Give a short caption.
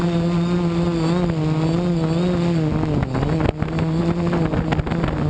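Quadcopter's brushless motors and propellers whining, heard up close from the drone's own camera.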